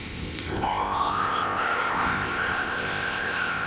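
A single siren wail over a steady low city rumble: one long tone that comes in about a second in, rises, then falls slowly.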